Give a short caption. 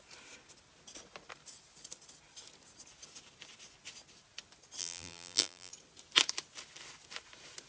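Crumbly blocks of dyed chalk being snapped and crushed by hand into loose powder: sharp, irregular crunches over a soft, steady crumbling and gritty rustle.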